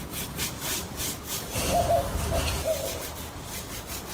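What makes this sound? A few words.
paintbrush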